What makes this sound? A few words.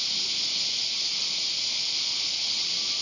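cicadas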